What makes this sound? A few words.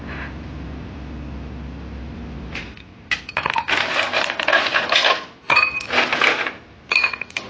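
ice cubes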